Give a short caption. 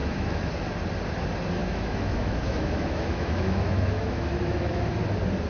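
Scania K230UB city bus's diesel engine running, heard from inside the bus.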